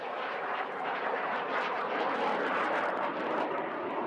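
Lockheed Martin F-35B's Pratt & Whitney F135 jet engine heard as loud, steady jet noise that swells slightly in the middle as the aircraft flies overhead. The aircraft is in STOVL mode, with its doors open for the lift fan and the swivelling exhaust nozzle.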